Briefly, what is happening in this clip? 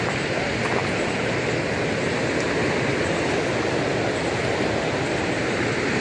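River water rushing steadily through shallow rocky riffles.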